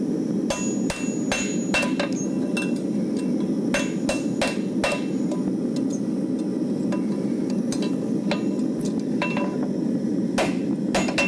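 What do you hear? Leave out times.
Farrier's hammer striking a hot steel horseshoe on a steel anvil, shaping it into a hind shoe. The blows come in irregular groups of a few strikes with pauses between, some leaving a short ring from the anvil, over a steady low rushing noise.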